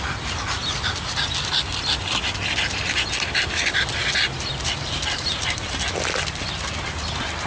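English bulldog panting hard in quick, rhythmic breaths, about three a second, while it trots on a leash.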